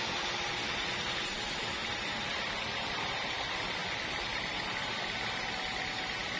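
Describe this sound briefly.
Band sawmill running steadily, its blade sawing lengthwise through a squared teak beam with a constant high whine over a steady machine noise.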